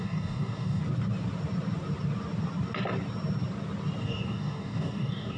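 Steady low hum under the sounds of paratha dough being rolled out and handled on a board, with a soft knock at the start and a sharp knock about two and a half seconds in.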